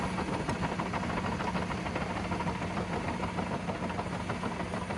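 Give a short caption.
Caterpillar D7E diesel-electric crawler dozer running steadily at work: an even, low engine hum with broad noise over it, unchanging throughout.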